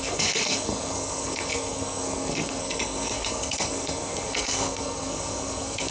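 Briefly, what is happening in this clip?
Irregular clicks, taps and scrabbling of a kitten's claws and paws on a plastic laundry basket as it climbs over the rim and plays, the light basket knocking now and then.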